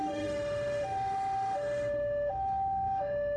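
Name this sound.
siren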